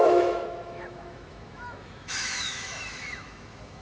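C56 steam locomotive's whistle gives one short, loud blast that dies away within about a second. About two seconds later a burst of steam hisses for about a second, with a falling pitch in it.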